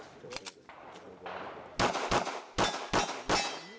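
A fast string of pistol shots beginning about halfway through, with steel popper targets ringing as they are hit.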